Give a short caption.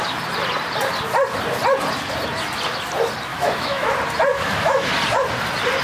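Puppies yipping and whining in short high calls, one after another, at irregular intervals.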